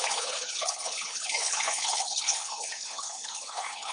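Water from a plastic bucket splashing gently into the water tank of a desert cooler, along with the thin trickle from the tank's float-valve inlet.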